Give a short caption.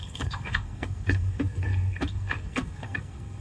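A person chewing seafood with the mouth close to the microphone, with many small wet clicks and smacks throughout. Fingers squishing through sauce-coated shrimp and crab add to the clicks.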